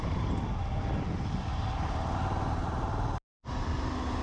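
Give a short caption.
Motorcycle riding on a road, with steady engine and wind noise strongest in the low end.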